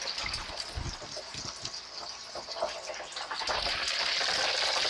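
Hot oil in an electric deep fryer sizzling steadily around a basket of chicken wings, a dense hiss that grows louder near the end.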